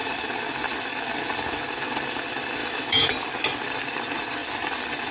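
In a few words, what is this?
simmering pot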